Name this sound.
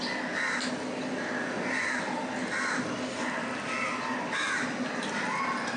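bird calls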